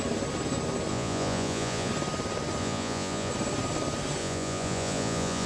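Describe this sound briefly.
Aircraft engines running steadily, with a high turbine whine over a broad rush.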